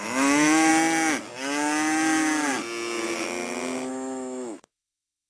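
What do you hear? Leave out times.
A cow mooing.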